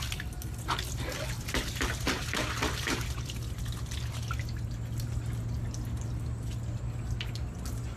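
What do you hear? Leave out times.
Water running from a garden hose and splashing on a tiled floor.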